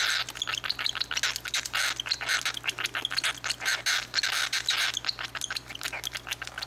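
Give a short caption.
Baby cockatiel giving its food-begging calls while being syringe-fed formula: a rapid, continuous train of short raspy chirps.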